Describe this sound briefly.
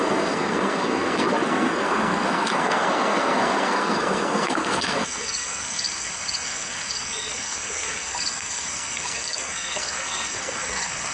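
Creek water running steadily, with insects chirping in a steady, even rhythm on top.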